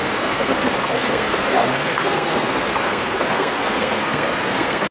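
Steady rushing of running water, like a forest stream, that cuts out for a moment near the end.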